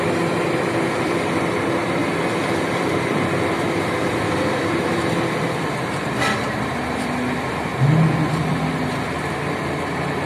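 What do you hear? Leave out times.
P&H electric rope shovel and haul truck working at a loading face.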